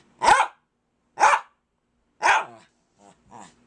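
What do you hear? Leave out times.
Small long-haired dog vocalising insistently: a drawn-out whining call.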